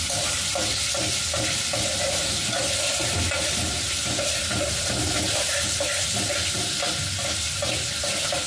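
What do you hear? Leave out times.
Food sizzling as it fries in an aluminium pot.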